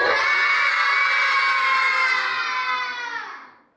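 A group of children shouting together in one long, held cheer that sinks slightly in pitch and fades out about three and a half seconds in.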